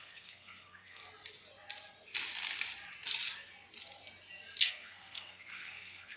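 Plastic courier bag crinkling and gold-tone beaded necklaces rustling and clinking as they are lifted out and laid down, in several short irregular bursts, the loudest about four and a half seconds in.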